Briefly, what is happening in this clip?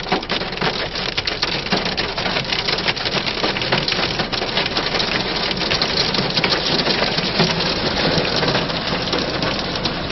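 Hail and heavy rain hitting a car's roof and glass, heard from inside the car: a loud, steady patter dotted with many sharp hailstone clicks.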